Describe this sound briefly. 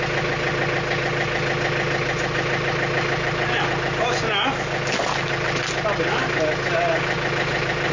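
John Deere tractor-backhoe's diesel engine idling steadily, with scattered sharp metal clanks and knocks as a steel ripper shank is pinned onto the backhoe stick.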